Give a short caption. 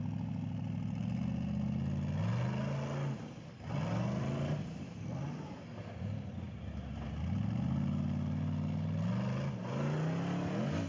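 A rock bouncer's engine revving hard in repeated bursts, its pitch climbing and dropping as the throttle is worked up the hill, with a few sharp knocks in between.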